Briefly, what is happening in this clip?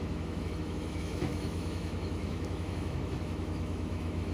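Dongfeng dump truck's diesel engine running steadily under load while the hydraulic hoist raises the bed and the soil load slides out of the back.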